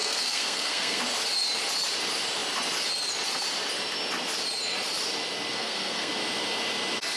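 Wooden crate production-line machinery running: wire-stitching and assembly machines and a conveyor making a continuous dense mechanical clatter, with a high metallic squeal that recurs every second or so.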